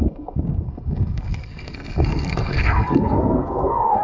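Muffled water noise against an underwater camera: a low, uneven rumble, with a rushing, gurgling hiss coming in about one and a half seconds in as the diver swims through the water.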